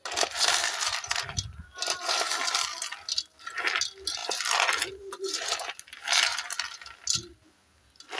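Palm kernels rattling and scraping against the sides of a metal pot as they are stirred with a wooden stick, in a series of strokes about a second apart. The kernels are being heated in the pot to draw out palm kernel oil, which is just beginning to form.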